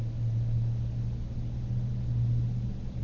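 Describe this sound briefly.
Distant thunder rumbling low and steadily in a rainstorm.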